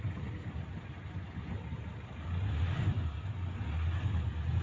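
Vehicle engine and road noise while driving, a steady low rumble that grows louder about halfway through.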